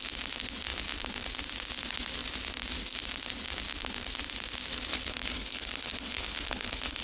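Dense, irregular crackles and pops over a steady hiss and a low hum.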